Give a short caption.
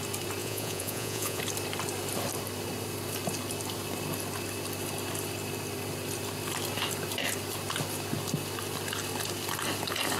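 Mother Sheltie licking and nibbling at a newborn puppy, clearing away its birth membranes.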